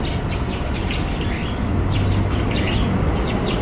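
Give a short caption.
Outdoor ambience of many small birds chirping, short calls scattered all through, over a steady low rumble.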